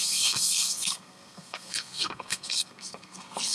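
A thin sheet of paper rustles as it is laid and smoothed by hand onto a gel printing plate, with scattered small crackles and ticks and one sharper tick midway. A second rustle comes near the end as the printed sheet is peeled back off the plate.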